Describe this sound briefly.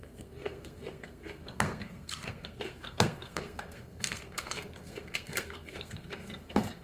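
Close-miked eating of a forkful of dressed salad: wet chewing and mouth clicks, with sharp ticks from a metal fork against a plastic takeout container, over a steady low hum.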